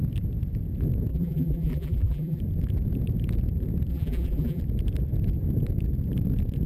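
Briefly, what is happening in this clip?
Wind rumbling on the microphone of a camera riding on a moving bicycle, with tyre noise from a wet road: a steady low rumble.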